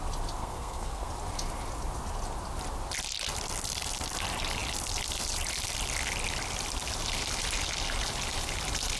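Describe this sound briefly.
Hot water poured over a mop head frozen into a block of ice, splashing onto the ice and the wet pavement.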